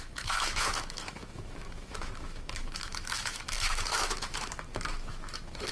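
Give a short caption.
Plastic and foil card packaging crinkling and tearing as Panini Prizm hobby boxes are opened and their foil packs handled and stacked, in a string of short rustling bursts.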